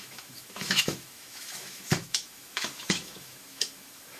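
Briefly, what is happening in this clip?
AR-15 parts clicking and knocking as the takedown pin is popped and the upper and lower receivers are pulled apart.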